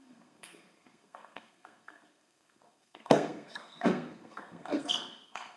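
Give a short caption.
Table tennis rally.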